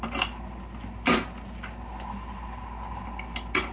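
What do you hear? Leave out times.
Sharp metallic clicks and clacks from an ASSA Desmo padlock and its key being worked by hand: the key going in and turning, and the lock body being handled.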